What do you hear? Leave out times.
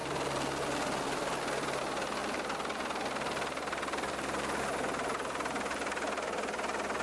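Helicopter running close by, loud.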